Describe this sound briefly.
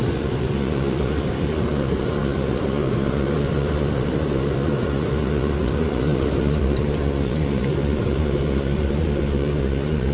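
Automatic car wash dryer blowers blowing air over the car, heard from inside the cabin as a loud, steady rumble of rushing air with a faint steady whine above it.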